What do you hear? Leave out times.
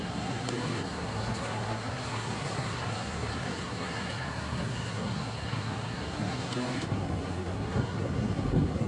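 A large engine running steadily, with a pitched low hum.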